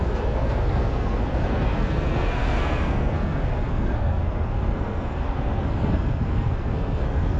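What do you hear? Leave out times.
Car on the move.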